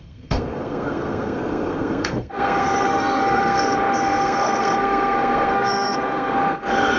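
Metal lathe cutting a metal workpiece: a few clicks at the start, then the running lathe and the tool's scraping cut with a steady whine. The sound breaks off briefly about two and a half seconds in and again near the end.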